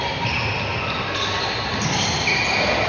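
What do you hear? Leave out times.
Futsal match play on a wooden indoor court: the ball being kicked and players' feet running on the floorboards, with many small knocks. The sound echoes through a large gym hall.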